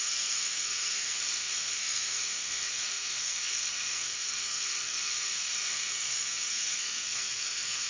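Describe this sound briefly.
Harbor Freight air-powered brake fluid evacuator, run off an air compressor, hissing steadily while it draws brake fluid out of a truck's master cylinder reservoir.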